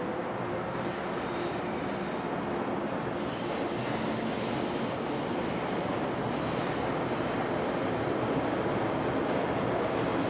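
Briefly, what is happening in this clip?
MTR M-Train metro train running through the station without stopping: a steady rumble of steel wheels on the rails, with high-pitched wheel squeals that come and go over and over.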